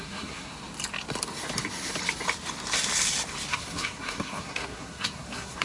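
Close-miked chewing of a mouthful of bacon cheeseburger: faint wet mouth clicks and smacks. There is a brief napkin rustle at the mouth about halfway through.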